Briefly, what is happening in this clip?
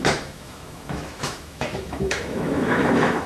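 A string of sharp knocks and clicks from someone moving about a small room and handling things.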